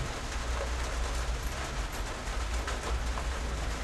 Southern Paarl, Paarl, South Africa - Rain on a tin roof
Stereo microphone under an tin roof over the entrance to the dwelling.
Connected directly to a Sony ICD-UX512F recorder. Un-edited.